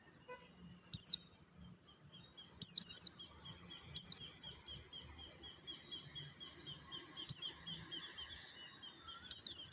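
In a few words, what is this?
white-eye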